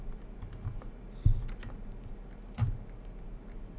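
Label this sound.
computer keyboard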